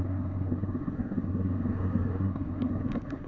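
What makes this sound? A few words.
ATV engine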